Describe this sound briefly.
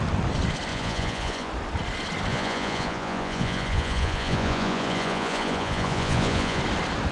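Wind buffeting the microphone over small sea waves lapping in shallow water.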